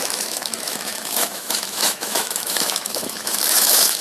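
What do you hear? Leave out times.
Plastic courier mailer and clear polythene garment bag crinkling and rustling as they are handled and pulled open.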